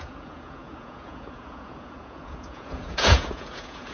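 Low background, then about three seconds in a single loud thump with a short rustle as the heavy plush fabric of an oversized hooded blanket brushes against the microphone.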